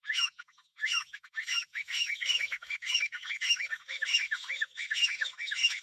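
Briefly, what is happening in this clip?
Grey francolin chicks and hens calling.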